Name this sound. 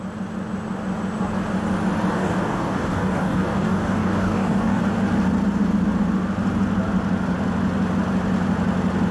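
car engine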